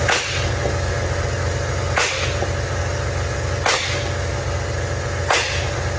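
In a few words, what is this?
impact wrench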